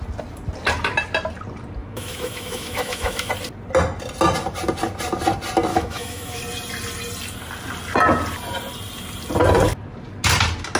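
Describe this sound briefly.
Dishes being washed by hand in a kitchen sink: plates and utensils clinking and knocking against each other and the sink, with water running and splashing.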